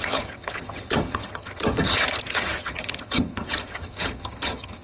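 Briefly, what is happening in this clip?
Hands stretching, pulling apart and squeezing thick slime: sticky crackling and popping with tearing sounds as strands pull apart. The crackles come in busy clusters.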